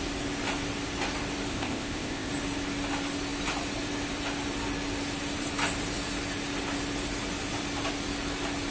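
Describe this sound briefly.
Ship's machinery running steadily: a constant hum at one unchanging pitch over a steady rumble, with faint occasional clicks.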